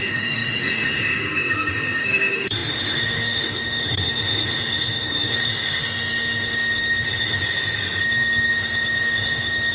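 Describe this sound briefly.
Double-stack intermodal freight cars rolling past, their wheel flanges squealing against the rail on a tight curve over a steady rumble of wheels.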